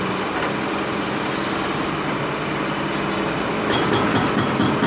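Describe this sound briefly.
Diesel engine of a Poclain wheeled excavator running steadily.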